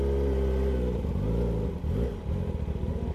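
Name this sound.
motorcycle engine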